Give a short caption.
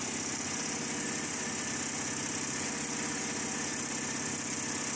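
Richpeace multi-head computerized embroidery machine running steadily, its needle heads stitching at an even pace.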